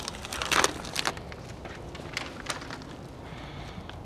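Flashing tape being peeled and handled: short bursts of crinkling and rustling, loudest just under a second in, then a few faint crackles.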